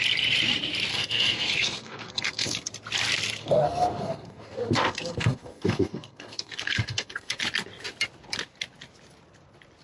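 A hooked chain pickerel being landed. For about two seconds it splashes at the surface, then comes a run of sharp clicks and knocks as it is swung aboard an aluminium boat and flops, with the line and lure rattling.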